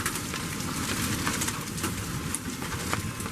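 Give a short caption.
Torrential thunderstorm rain pouring down, with bigger hailstones striking hard surfaces as many sharp ticks through the hiss of the downpour.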